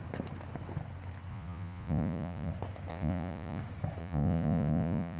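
Distant aerial firework shells bursting: a string of sharp booms at irregular intervals, loudest in a quick cluster about four to four and a half seconds in, over a low steady rumble.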